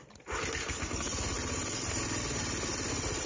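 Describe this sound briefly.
Honda CT110 Hunter Cub's single-cylinder four-stroke engine being started.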